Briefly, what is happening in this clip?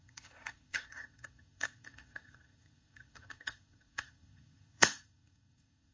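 Small plastic clicks and rattles as a Canon front lens cap is handled and clipped onto a Canon EF 50mm f/1.8 STM lens: a scatter of light irregular clicks.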